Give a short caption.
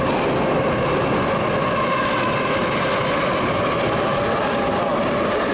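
Subway train passing at close range in the tunnel.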